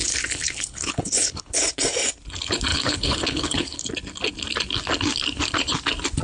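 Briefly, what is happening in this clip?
Close-miked eating: crisp, saucy fried chicken drumsticks wrapped in noodles, bitten and chewed in big mouthfuls, with dense wet crunching and chewing. There are a few short pauses between bites.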